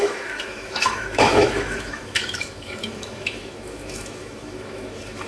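Chicken broth being poured over layered rice, chicken and vegetables in a cooking pot, splashing and dripping. Several sharp knocks come in the first half, the loudest about one and a half seconds in.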